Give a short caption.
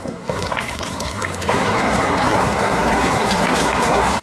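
Pot of borscht bubbling on the stove.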